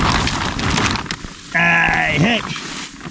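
Dry straw rustling and crunching as it is shovelled, then a single loud bleat about one and a half seconds in, lasting under a second.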